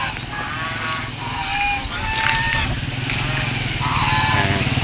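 A small engine running steadily with a fast low pulse, growing louder toward the end, while farm fowl give short calls now and then over it.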